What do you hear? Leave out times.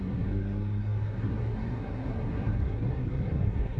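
Honda Civic's D16Y7 four-cylinder engine pulling under acceleration over a steady low road rumble.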